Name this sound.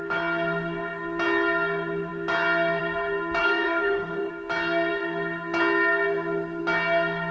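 church bell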